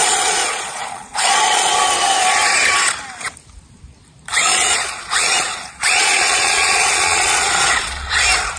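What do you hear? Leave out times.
Electric drive motors and gearbox of a Spin Master All-Terrain Batmobile RC truck whining in several short bursts of throttle. Some bursts spin up with a rising pitch, and each cuts off sharply. The wheels churn the water as it drives.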